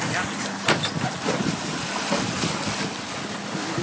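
Wind on the microphone and water sloshing against a boat's hull while a sailfish is held alongside for release, under a faint steady hum from the idling outboard motor. A couple of sharp knocks and splashes come in the first second.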